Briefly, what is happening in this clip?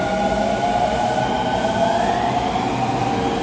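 Osaka Metro 21 series subway train pulling out and accelerating past, its traction motors whining in several tones that rise in pitch over the rumble of the wheels.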